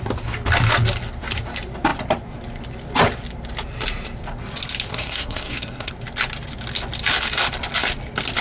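Rustling and sharp clicks as packs of Rookies and Stars football cards are handled in their box, then a foil card pack crinkling and tearing open about halfway through.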